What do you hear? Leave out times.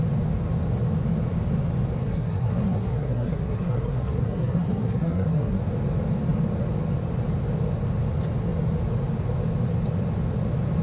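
Steady low rumble inside an Airbus A380's flight deck on final approach: airflow and engine noise at an even level throughout.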